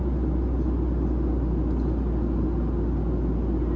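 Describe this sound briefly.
Steady in-cabin noise of a Boeing 737-700 in flight: a constant low rumble of its CFM56-7B engines and the airflow over the fuselage, heard from a window seat.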